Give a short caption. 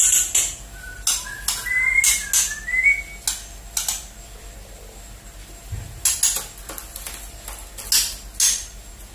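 Juvenile white-rumped shama (trotol murai batu) making sharp ticking 'tretek' calls scattered through.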